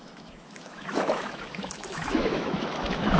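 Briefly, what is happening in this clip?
Double-bladed paddle dipping and splashing as an inflatable kayak is paddled.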